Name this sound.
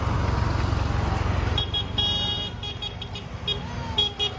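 tractor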